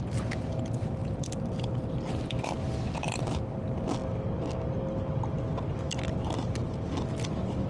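Crunching and chewing of crispy fried pork belly (lechon kawali), heard as scattered short crackly clicks every half second or so.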